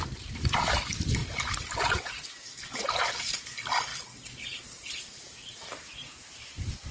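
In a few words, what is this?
footsteps in water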